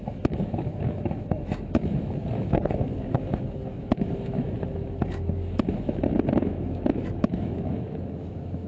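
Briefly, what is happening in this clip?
Fireworks display: irregular sharp bangs and crackling pops of shells bursting, over a steady low rumble and the murmur of voices.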